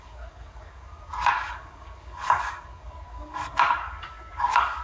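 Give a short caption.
Red potatoes being cut into chunks with a knife on a plastic cutting board.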